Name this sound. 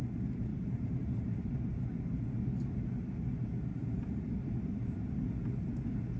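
airliner cabin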